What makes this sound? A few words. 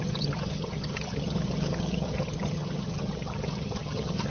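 water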